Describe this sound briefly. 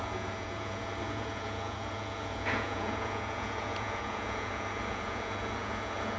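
A machine running with a steady hum of several held tones.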